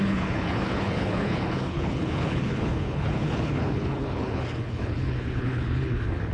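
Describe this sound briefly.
2016 Polaris RMK 800 mountain snowmobile's two-stroke twin engine, fitted with an aftermarket Bikeman exhaust can, running under way. The engine note rises and falls as the throttle is worked.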